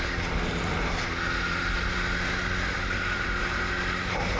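Sport bike engine running at a steady cruise, its hum holding one pitch under heavy wind rush on the microphone. A brief knock or buffet comes near the end.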